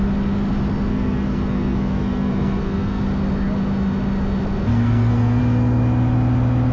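Steady engine drone with a constant hum over a low rumble. About five seconds in, a lower tone joins for a couple of seconds, then the hum dips slightly in pitch.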